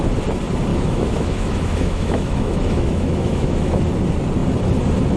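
Steady car cabin noise at road speed: low engine and tyre rumble with wind, heard from inside the car. It drops out briefly near the end.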